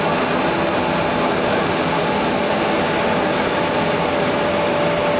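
Plastic film blowing machine and in-line gravure printing machine running: a steady rushing machine noise with a constant high whine and a lower hum.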